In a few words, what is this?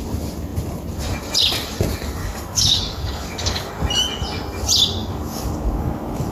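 bird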